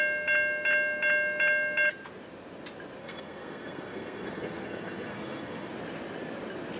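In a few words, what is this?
crossing bell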